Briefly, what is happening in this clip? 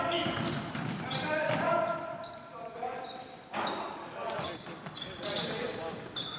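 Live basketball game sound in a gym: a basketball bouncing on the hardwood floor, with players' indistinct voices and calls, echoing in the hall.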